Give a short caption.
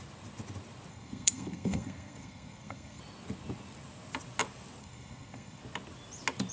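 Scattered clicks, knocks and scrapes of a spanner tool and ratchet working the fuel pump lock ring tight on the fuel tank.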